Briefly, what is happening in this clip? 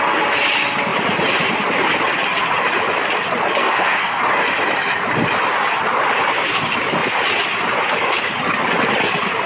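Passenger coaches of an Indian Railways express rushing past at speed, their wheels clattering over the rail joints in a steady loud rush.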